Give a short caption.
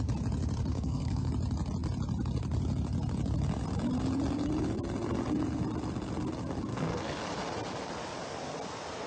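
Drag-race car engines idling at the starting line with a heavy, steady low rumble.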